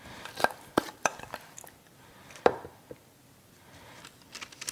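A spoon clinking and scraping against a baking tray and bowl while crumb topping is spread and pressed onto fish fillets: a few scattered sharp clicks with softer scraping between.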